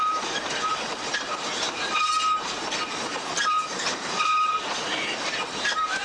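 Underground mine man-riding carriages rolling past on rails with a steady rumble and clatter of wheels. Short high squeaks recur every second or so.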